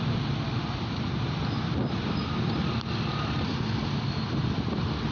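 Steady engine and road noise of a vehicle driving along a street, heard from on board.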